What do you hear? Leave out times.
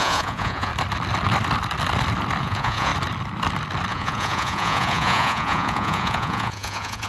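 A plastic toy aerial ladder fire truck is pushed along a rough, mossy stone ledge, its plastic wheels rolling with a steady grinding whirr. The sound shifts abruptly a few times.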